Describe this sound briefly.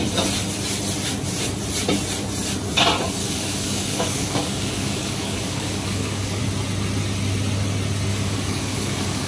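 Commercial wok station: a steady hiss and low hum from the wok burner and extraction hood, with food sizzling in the wok.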